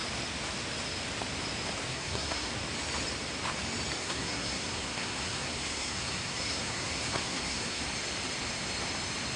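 Rainforest ambience: a steady hiss with a thin, high insect drone over it, and a few light ticks and crunches of footsteps on dry leaf litter.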